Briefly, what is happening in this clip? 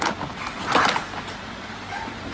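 Makeup compacts, palettes and lipstick tubes clicking and knocking against each other and a plastic storage box as they are picked up and set back down, a string of short irregular clatters.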